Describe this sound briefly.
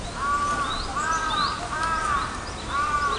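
Birds calling.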